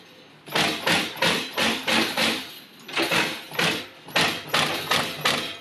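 Electric terminal crimping press stamping again and again as wires are fed in one at a time: sharp strikes, about two to three a second, with a brief pause near the start.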